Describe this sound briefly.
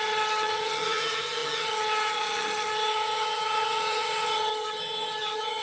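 CNC-mounted trim router spinning a flat surfacing bit as it skims an MDF spoilerboard, with a steady, noisy high whine over cutting hiss.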